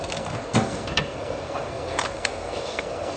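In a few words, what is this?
knife chopping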